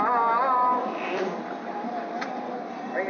Marina Kalkan, Turkey - 915a Muezzin call to prayer (evening)
Recording of an evening call to prayer.
AB stereo recording (17cm) made with Sennheiser MKH 8020 on Sound Devices MixPre-6 II.
Akdeniz Bölgesi, Türkiye, 21 September 2022